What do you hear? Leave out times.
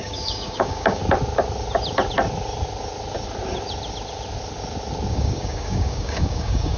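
A knife chopping fresh dill on a wooden cutting board in a run of quick, sharp taps, with small birds chirping now and then.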